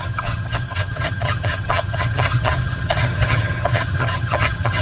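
Spark plug being unscrewed by hand from a 1/5-scale petrol RC car's two-stroke engine, giving faint light clicks about three times a second as it turns.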